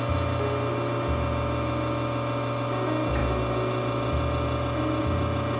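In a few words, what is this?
espresso machine pump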